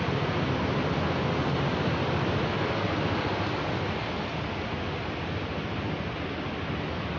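Steady, even outdoor noise, like wind or distant rushing water, growing slightly quieter toward the end. No monkey calls or other distinct sounds stand out.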